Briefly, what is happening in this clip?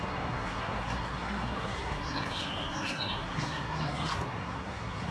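A steady rushing background noise.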